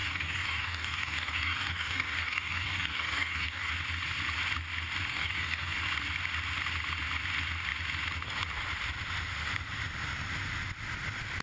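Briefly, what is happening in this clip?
Steady vehicle noise, an engine running evenly.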